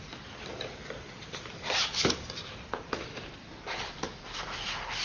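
Blind-box packaging being handled and opened: short crinkling, rustling bursts of paper and plastic with a few small sharp clicks, the loudest about two seconds in.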